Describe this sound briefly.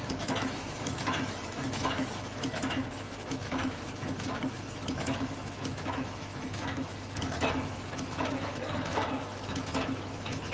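Automatic envelope sorting machine running: a steady motor hum under a busy, irregular clatter of mechanical clicks.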